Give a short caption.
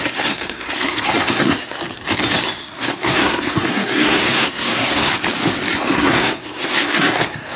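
Tent stuff sack being opened: its drawcord worked loose and the packed ripstop tent fabric rustling and crinkling as it is handled and drawn out, with small clicks from the cord toggle and fabric.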